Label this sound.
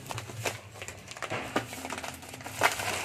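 plastic packaging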